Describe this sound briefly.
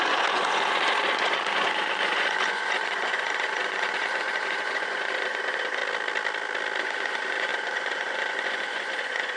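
Model Virgin class 57 locomotive running slowly along the track.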